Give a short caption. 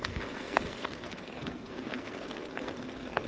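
Mountain bike rolling along a rough track: a steady crackling rush of tyre and wind noise.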